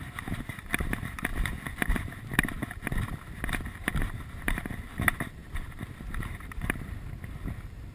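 Strong, gusty wind buffeting the microphone of a body-worn camera, with walking footsteps about twice a second.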